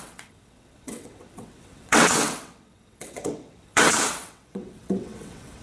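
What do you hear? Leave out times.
Wooden trim pieces set and slid into place on a glued plywood door panel, with one-handed bar clamps slid on and ratcheted tight. A few sharp knocks come first.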